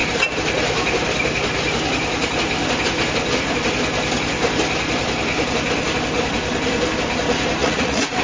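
Small stone jaw crusher running steadily, a fast, even mechanical rattle with its drive running underneath, as crushed stone comes off its mesh screen.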